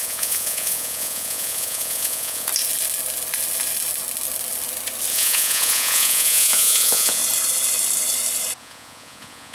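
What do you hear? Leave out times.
An egg frying in oil in a small nonstick frying pan, sizzling steadily.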